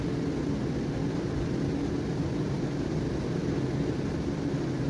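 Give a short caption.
Steady low drone of tugboat diesel engines working.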